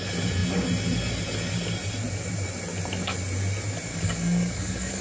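O gauge model goods train of coal wagons and brake van rolling past on the track: a steady low rumble of wheels on rail, with a few sharp clicks, the clearest about three seconds in.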